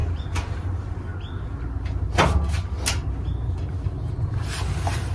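A bulky comforter being handled and spread over a balcony railing: soft rustling of fabric with a few sharp clicks and knocks, the loudest about two seconds in, over a steady low rumble.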